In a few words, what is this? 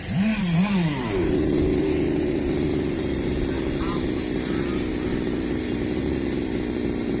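RC car engine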